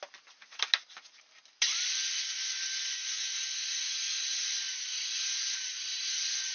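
Corded circular saw, mounted blade-down, starting about one and a half seconds in after a few light handling knocks and then running at a steady pitch while its blade skims the high spots off the end grain of a log as it is slid across. It stops near the end.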